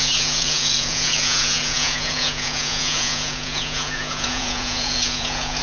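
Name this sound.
birds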